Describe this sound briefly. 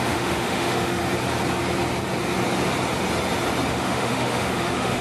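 Car ferry's engines running steadily under way: a constant drone with a steady hum and a wash of noise, unchanging throughout.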